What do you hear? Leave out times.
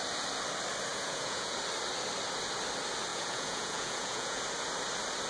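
Waterfalls pouring over rock ledges into pools, a steady, even rush of falling water.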